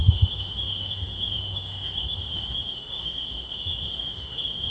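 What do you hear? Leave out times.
A steady, high-pitched chorus of small calling animals, one unbroken even pitch, with a few low bumps on the microphone.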